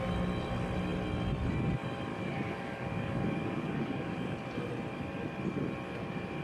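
Small dinghy outboard motor running at half throttle, a steady drone; the engine is new and still being broken in. A low rumble under it drops away about one and a half seconds in.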